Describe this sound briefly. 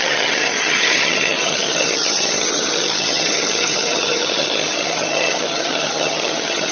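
Handheld hair dryer running steadily with a faint high whine, blowing on wet acrylic pour paint to spread it across the canvas.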